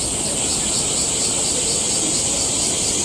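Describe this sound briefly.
Steady, high-pitched chorus of cicadas with a fine, fast pulsing, over a low murmur of background noise.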